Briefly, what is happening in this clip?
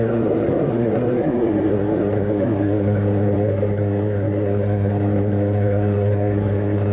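Twin Austro AE300 turbo-diesel engines of a Diamond DA42-VI in cruise, heard from inside the cabin as a loud, steady drone with a low hum.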